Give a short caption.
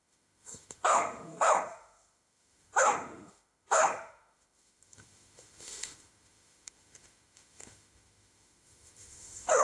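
Boxer puppy barking: about a dozen short barks, mostly in quick pairs.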